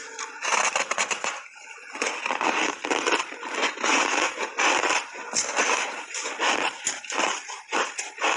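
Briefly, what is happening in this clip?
A big mouthful of frozen block ice coated in matcha tea powder being bitten and chewed, the ice cracking between the teeth in dense, irregular crunches, heard close up through a clip-on microphone.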